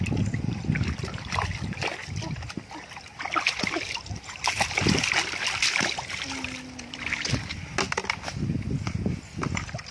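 Legs wading through shallow muddy water, sloshing and splashing irregularly, with a sharp knock about seven and a half seconds in.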